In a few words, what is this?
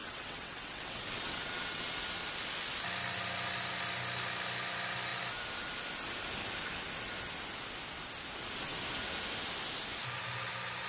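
milling machine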